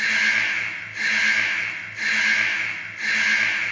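Heavy, hissing breaths, one about every second, over a low pulsing hum.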